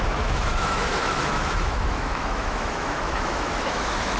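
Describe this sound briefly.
City tram running along street track.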